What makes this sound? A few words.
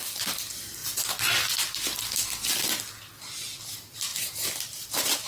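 plastic packaging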